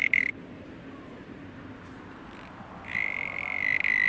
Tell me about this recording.
Loud cicada @ garden in Almada. Recorded with Zoom H6 XY stereo mic.